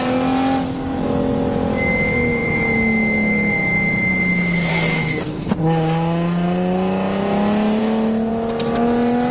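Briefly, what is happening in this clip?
2009 Nissan 370Z's VQ37 V6 with a full aftermarket exhaust, heard from inside the cabin while driven hard: the engine note climbs and drops again and again through gear changes, with several quick sharp rev blips.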